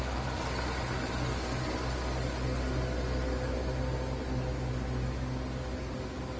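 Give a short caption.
A steady low mechanical hum, running evenly throughout and swelling slightly in loudness mid-way.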